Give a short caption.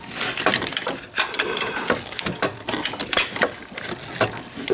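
Ratchet wrench clicking in short runs as the water pump pulley bolts are turned, with metal tools clinking against the engine parts.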